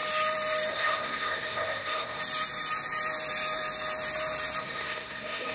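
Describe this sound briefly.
Original small 3 V motor and gearing of a Busch H0f Gmeinder model locomotive, driven by a DH06A DCC decoder, running around the track.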